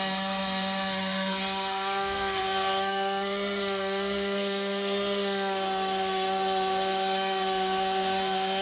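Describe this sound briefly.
Holzfforma G660 (Stihl MS660 clone) two-stroke chainsaw on a chainsaw mill, ripsawing an Eastern red cedar log lengthwise.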